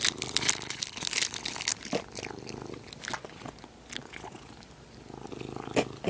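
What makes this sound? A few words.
cat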